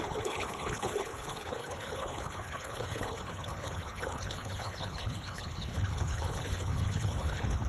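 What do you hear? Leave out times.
A steady stream of water pouring into the black plastic reservoir of a mosquito trap, trickling and splashing as it fills.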